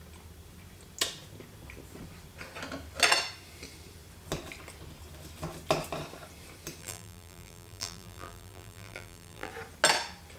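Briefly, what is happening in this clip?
Cutlery clinking on a dinner plate at irregular intervals during a meal, a dozen or so short sharp clinks with a low steady hum underneath.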